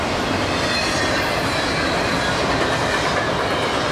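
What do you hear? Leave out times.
Double-stack intermodal freight cars rolling past at speed: a steady noise of steel wheels on rail, with clicks from the wheels and light, high wheel squeal coming and going.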